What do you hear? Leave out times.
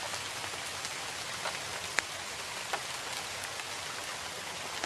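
Water splashing and pattering: a steady hiss with scattered sharper splashes.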